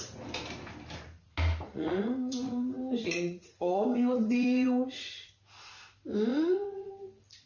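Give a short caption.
Metal cutlery clinking as a fork is taken from a kitchen drawer.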